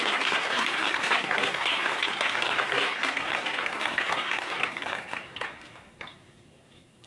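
Audience applauding, a dense run of clapping that dies away about five and a half seconds in, leaving a few scattered claps.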